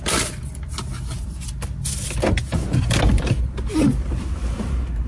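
Handling noises inside a car: scattered clicks, crackly rustling and a loud thump about three seconds in, over a steady low rumble.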